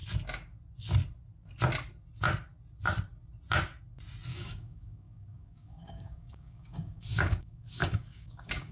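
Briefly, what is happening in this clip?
Knife chopping food on a cutting board: a few scattered cuts.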